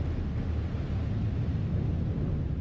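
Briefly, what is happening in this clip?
Rumble and rush from the stern of a moving harbour ferry: the engine and propeller churning up the wake, with wind buffeting the microphone.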